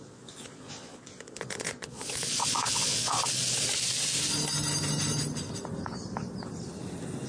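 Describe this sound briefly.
Diced potatoes and vegetables sizzling in a frying pan over a wood fire.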